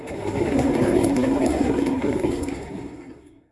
Sound effects > Objects / House appliances
A wheelie bin rolling by. Recorded at Lowe's.